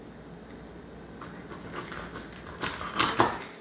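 Knife cutting crosswise through a whole American shad on a plastic cutting board: a few short crunching, clicking strokes as the blade goes through the fish and its backbone, starting about one and a half seconds in and loudest near the end.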